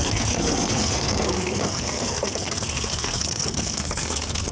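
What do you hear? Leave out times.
Heavy shredding machine running, with a steady hiss and a continual patter of small metallic clicks and rattles.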